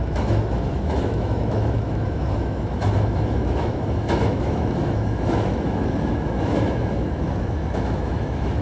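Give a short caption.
Hankyu 1300 series electric train running, heard from inside the car: a steady rumble with the wheels clicking over rail joints.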